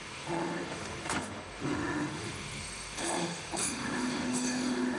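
CNC wire bending machine running through its cycle: servo motors whine in several short stop-start runs as the wire is fed and bent. There is a sharp click a little over a second in, another near four seconds, and a longer steady run of the motor near the end.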